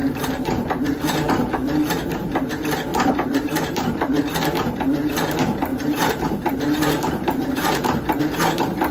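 Computerized home sewing machine stitching steadily through fabric, its motor running at an even speed with rapid needle strokes.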